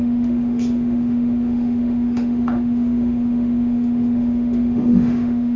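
Scattered soft clicks and smacks of someone eating, over a steady low hum that is the loudest thing throughout.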